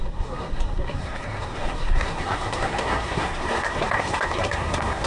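Outdoor ambience: wind rumbling on the microphone, with scattered short chirps and clicks that grow busier from about one and a half seconds in.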